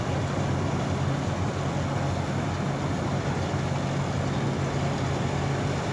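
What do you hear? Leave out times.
Sonalika WorldTrac 60 tractor-mounted Vikas combine harvester working through the crop: a steady, loud diesel engine hum mixed with the constant noise of its harvesting machinery.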